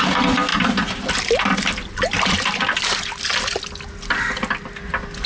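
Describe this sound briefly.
Shallow water sloshing and splashing in irregular surges.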